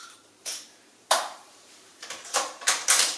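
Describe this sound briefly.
Irregular clicks and knocks of small hard objects handled on a hard surface, like makeup items being put down and put away.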